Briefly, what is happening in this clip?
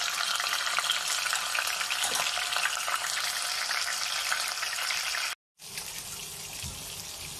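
Fish frying in hot oil in a pan.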